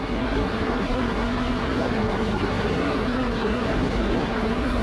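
Electric radiator cooling fan of a 2014 Infiniti QX60 running steadily with a low hum, a little louder after the first second. It runs on its own while the engine computer is being reprogrammed, pulling the battery down to about 11.9 volts.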